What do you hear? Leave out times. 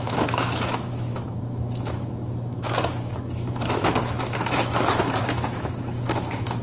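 Brown paper bag and a paper cut-out crinkling and rustling in irregular bursts as the cut-out bear is worked into the bag.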